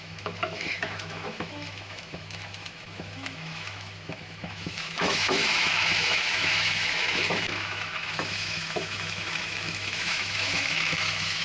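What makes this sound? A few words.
frying pan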